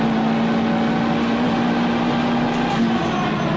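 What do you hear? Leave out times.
Toyota Starlet Glanza (EP91) 1.3-litre four-cylinder engine under hard driving, heard from inside the cabin. The revs climb and fall again and again with gear changes and lifts.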